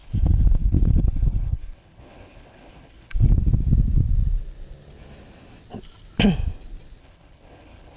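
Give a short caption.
Steady high-pitched insect drone.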